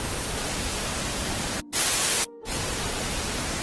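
Static hiss, even across all pitches, that drops out briefly just before two seconds and again about half a second later, with a louder burst of hiss between the two drop-outs.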